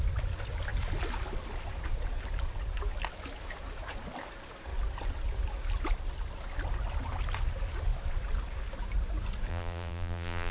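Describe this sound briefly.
Wind rumbling on the microphone over small waves lapping and splashing at the lake's edge.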